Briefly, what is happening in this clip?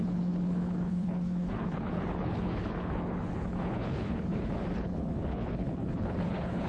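Jet boat's outboard motor running steadily at speed, with wind on the microphone and water rushing along the hull.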